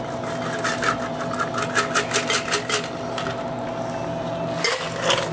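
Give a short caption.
A cocktail strained from a metal shaker tin through a strainer into a coupe glass.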